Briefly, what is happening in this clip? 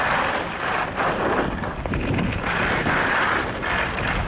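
Skis sliding and carving on groomed snow, a scraping hiss that swells again and again with the turns, over wind buffeting the GoPro's microphone.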